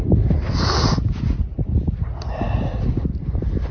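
Footsteps crunching through snow in a string of short ticks, over a low rumble of wind on the microphone.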